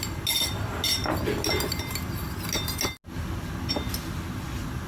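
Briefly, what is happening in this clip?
Metal spoon clinking against a ceramic bowl.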